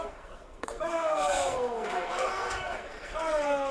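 A pitched baseball smacking into the catcher's mitt a little under a second in. A man's voice follows with one long drawn-out call that slowly falls in pitch.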